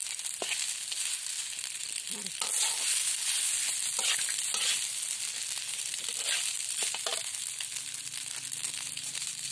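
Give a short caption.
Rice frying and sizzling in a metal wok while a metal spatula stirs it, with frequent sharp scrapes and knocks of the spatula against the pan.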